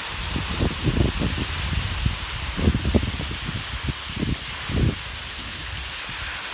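Waterfall pouring down a rock face into a plunge pool: a steady rushing hiss of falling water, with irregular low rumbles on the microphone.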